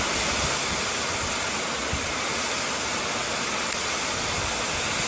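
Swollen river rushing fast, a steady hiss of running water, with one brief click about three and a half seconds in.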